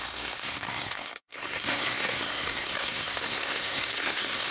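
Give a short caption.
MIG welding arc crackling and sizzling steadily as a bead is laid on steel, from an HTP Pro Pulse welder.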